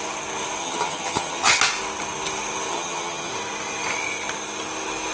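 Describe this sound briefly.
Steady low hum with a faint hiss, and light plastic handling noises from a clear plastic packaging case and acrylic toy being turned in the hands.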